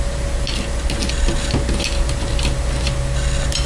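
Steel nuts and washers ticking and clinking lightly as they are turned and fitted onto threaded rods by hand: a dozen or so scattered small clicks, over a steady low hum.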